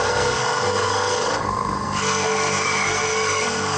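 Small bench grinder's motor running with a steady hum while small rusty steel plane parts are pressed against its spinning wire wheel, a harsh scrubbing hiss as the rust is brushed off. The scrubbing breaks off briefly about halfway, resumes, and stops just before the end while the motor keeps running.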